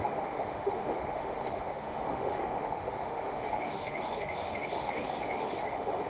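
A songbird sings a quick run of about seven up-and-down slurred whistles about halfway through, over a steady low outdoor rush.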